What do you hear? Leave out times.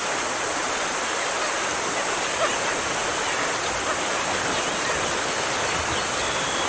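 Steady rushing of running water, as of a stream, unbroken throughout.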